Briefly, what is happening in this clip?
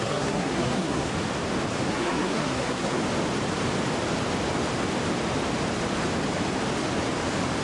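Whitewater rapids rushing steadily over boulders, a constant, even rush of churning river water.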